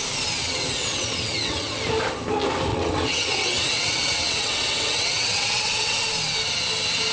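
Corded electric drill running under load, boring upward into the van's steel frame rail to make a hitch-bracket bolt hole. Its whine sags and wavers in pitch as the bit bites, with a brief lull about two and a half seconds in.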